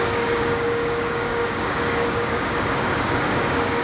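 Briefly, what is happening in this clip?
Tunnel car wash machinery running: a steady rushing of high-pressure water spray over a constant, single-pitched motor or pump hum that wavers slightly.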